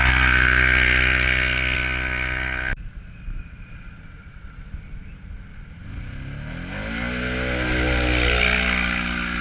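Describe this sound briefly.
UTV side-by-side engines revving hard and accelerating away from a rally start line, four launches one after another. Each engine's pitch climbs as it pulls away, and each launch ends abruptly.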